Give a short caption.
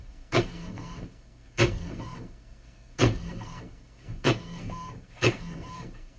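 Inkjet printer printing a page.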